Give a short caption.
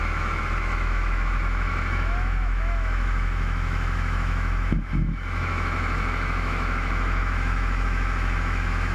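Paramotor engine and propeller running steadily in flight.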